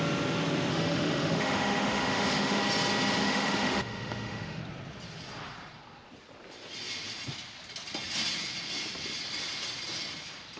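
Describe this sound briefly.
A heavy vehicle engine running steadily.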